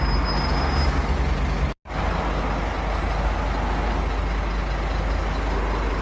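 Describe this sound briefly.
City buses running and passing close by in street traffic, diesel engine rumble mixed with tyre and road noise.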